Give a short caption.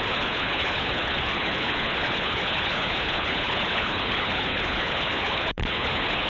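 Loud, steady static hiss with no other sound in it, broken by a few brief dropouts: a fault in the recording's audio track rather than any sound in the room.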